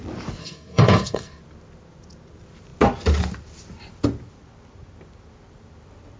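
A few wooden knocks and thuds as a low wooden cabinet is handled and its door pulled open. The loudest, sharpest knock comes about a second in, with a quicker pair and one small knock a couple of seconds later.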